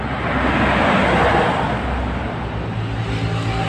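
A motor vehicle passing, its noise swelling to a peak about one and a half seconds in and then fading, with another engine growing louder near the end.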